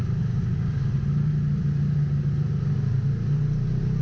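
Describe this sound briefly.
Polaris RZR XP 1000 side-by-side's twin-cylinder engine running steadily under way, its pitch shifting only a little.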